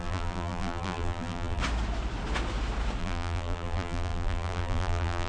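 City street ambience in the rain: a steady low rumble under an even wet hiss, with a few sharp ticks between about a half and two and a half seconds in.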